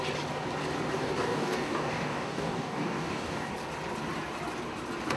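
A fishing boat's engine running steadily under the wash of sea and wind on deck, with a few light knocks of gear being handled, a couple of them near the end.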